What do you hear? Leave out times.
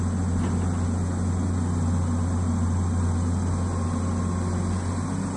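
Komatsu amphibious long-arm excavator's diesel engine running under working load.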